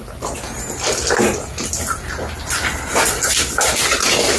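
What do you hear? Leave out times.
A litter of puppies eating together from a metal bowl.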